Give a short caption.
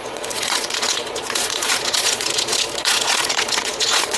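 Wrapper of a baseball card pack being torn open and crinkled by hand.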